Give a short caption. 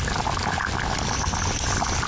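Fish curry simmering in a pot over a wood fire.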